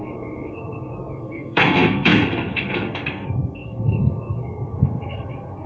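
Railway level-crossing boom barriers being lowered: a sudden metallic clatter about two seconds in, followed by a few more clanks over the next second and a half as the booms come to rest.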